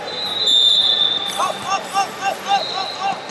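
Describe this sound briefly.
Wrestling tournament hall: referees' whistles from other mats sound on and off over the voices of coaches and the crowd.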